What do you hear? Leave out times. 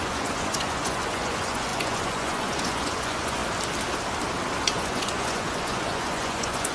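Steady rain falling: an even hiss with scattered sharp drop ticks on a surface.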